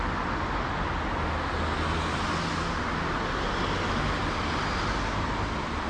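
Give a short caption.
Steady road traffic on a city street: a constant low rumble of engines and tyres.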